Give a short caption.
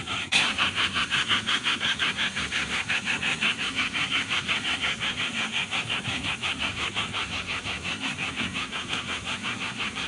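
H0-scale model train rolling along the track, a fast, even clicking rhythm from the running train.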